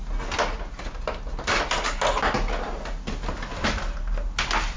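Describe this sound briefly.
Irregular clicks, knocks and light rattles of computer cables and plugs being handled and unplugged on a desk, over a steady low hum.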